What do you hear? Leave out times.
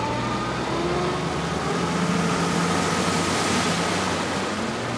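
Outboard motor of a rigid inflatable boat running.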